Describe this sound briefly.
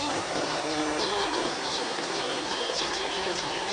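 Bumblebees and bees buzzing, a hum that wavers in pitch and swells and fades as they fly, over a continual run of short, high chirps.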